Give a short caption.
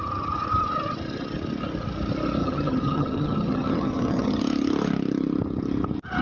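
Motorcycle engine running steadily as the bike is ridden along an unpaved dirt road.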